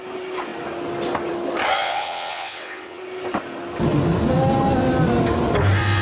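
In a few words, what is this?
jointer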